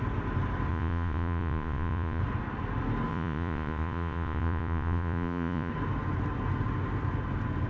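Snowmobile under way along a snowy trail, its engine running at a steady pitch with a constant whine over the low drone of the machine.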